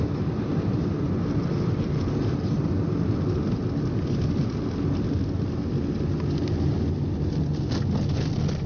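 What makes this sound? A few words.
vehicle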